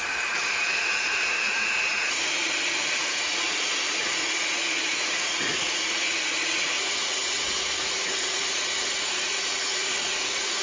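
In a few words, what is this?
electric mixer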